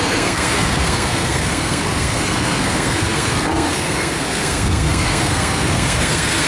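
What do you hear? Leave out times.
Heavy tropical-storm rain and strong wind gusts.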